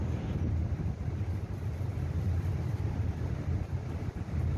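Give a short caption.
Steady low background rumble with no voice over it.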